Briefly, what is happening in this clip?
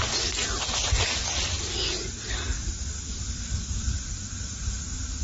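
Low rumble of wind on the microphone with scattered small clicks and rustles in the woodland.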